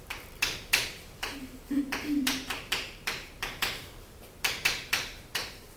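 Chalk tapping and scratching on a chalkboard as equations are written: a quick, irregular run of taps, with a brief low tone about one and a half seconds in.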